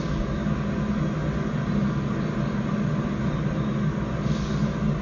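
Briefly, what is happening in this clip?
A steady low machine hum runs throughout.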